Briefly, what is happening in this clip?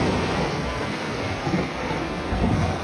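Surf breaking against concrete breakwater blocks and rocks, a steady rushing noise, with wind buffeting the microphone in uneven low rumbles.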